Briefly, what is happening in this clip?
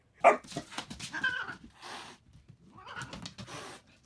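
A dog barking in two short bouts.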